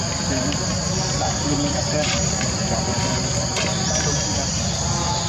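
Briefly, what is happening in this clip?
Steady, high-pitched insect chorus, with a low rumble underneath and a few faint ticks.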